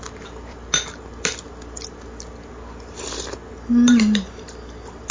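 Close-up eating sounds: sharp clicks of a fork against a plate about half a second in and again near the end, a brief crunch of crispy roast pig skin being chewed, and a short hummed 'mm' of enjoyment.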